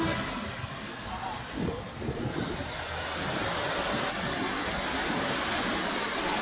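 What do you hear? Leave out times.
Lembah Anai waterfall and river in flash flood (galodo): a loud, steady rush of muddy floodwater pouring down the falls and churning through the flooded channel.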